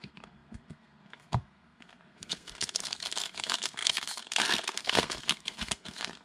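Trading card pack's foil wrapper being torn open and crinkled by hand, a dense crackling that starts about two and a half seconds in and runs for about four seconds, after a few light taps of cards being handled.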